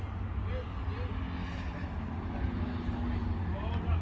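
A car's engine running low and steady, with faint distant voices about a second in.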